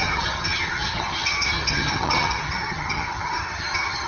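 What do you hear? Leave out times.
Marmoset giving short, high-pitched chirps and squeaks scattered throughout.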